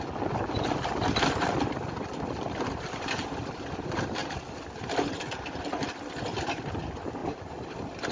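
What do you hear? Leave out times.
1967 Pannonia P10's 250 cc two-stroke engine running under way.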